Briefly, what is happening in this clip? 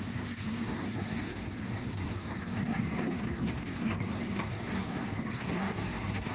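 Excavator diesel engine running steadily while a Green Attachments Yellow R 30 rotating hydraulic pulveriser crushes reinforced concrete, with scattered cracks and crunches of breaking concrete over the engine hum.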